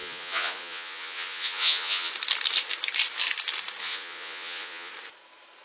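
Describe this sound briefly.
Plastic instant-noodle packaging crinkling and rustling as it is handled and squeezed, with sharper crackles here and there; the noodle packet and its soup sachets.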